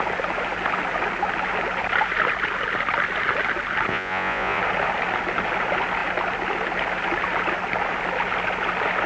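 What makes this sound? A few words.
water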